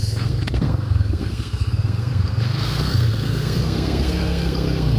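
Steady low rumble of a running motor vehicle, with a few sharp clicks in the first second.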